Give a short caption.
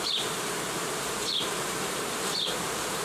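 A colony of honeybees buzzing steadily over an open hive.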